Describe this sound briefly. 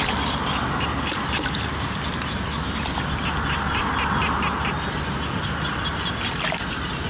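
Hands groping and splashing through shallow muddy water and mud, with irregular splashes, sloshes and squelches.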